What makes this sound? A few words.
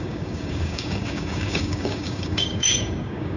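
glass lid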